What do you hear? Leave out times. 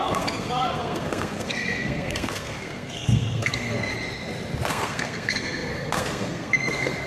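Badminton rally in a large hall: rackets cracking against the shuttlecock and court shoes squeaking in short high chirps as the players lunge and push off, repeated throughout.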